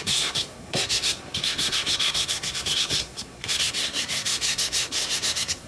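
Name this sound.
pastel on paper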